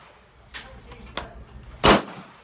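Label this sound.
pistol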